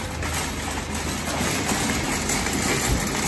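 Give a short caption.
Metal shopping trolley rattling and jangling as it is pushed over paving slabs.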